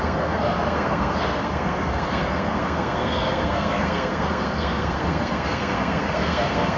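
Outdoor ambience: a steady low rumble of distant traffic, with short high bird chirps scattered throughout.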